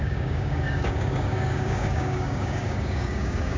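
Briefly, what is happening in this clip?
Freight train led by an EMD SD70ACe diesel locomotive approaching and passing. A low diesel rumble grows steadily louder.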